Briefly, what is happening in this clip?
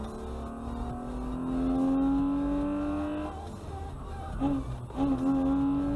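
Car engine accelerating through the gears.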